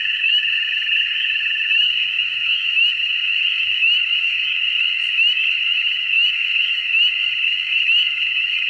Hardy, Arkansas; Frogs, Forest Ambience, Nighttime.